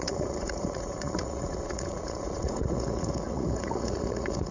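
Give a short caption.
Underwater reef ambience picked up by a submerged camera.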